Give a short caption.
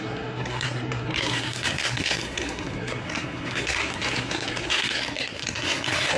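Plastic packaging and a clear plastic tablet case being handled: scattered taps, clicks and crinkles as the case is taken from its box and its protective film peeled off, over a steady low hum.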